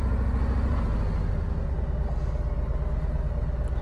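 Harley-Davidson Street Glide's V-twin engine running with a steady low exhaust pulse. Its sound changes about a second in as the bike moves off through the lot.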